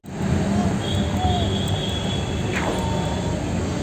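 Steady outdoor background noise with faint distant traffic, after a sudden cut at the start. A faint high steady tone sounds for about a second, starting about a second in.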